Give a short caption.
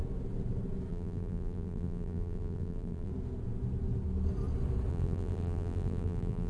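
Caterpillar C13 ACERT diesel engine of a NABI 416.15 transit bus, heard from the rear seats inside the cabin.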